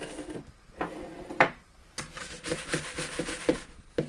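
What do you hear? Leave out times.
Metal spoon scraping and stirring in an aluminium foil tray of melted butter and sugar.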